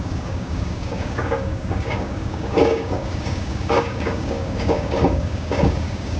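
Komatsu D58P crawler dozer working: a steady diesel engine rumble under irregular metallic clanks and squeaks from its steel tracks, about one every half second to second.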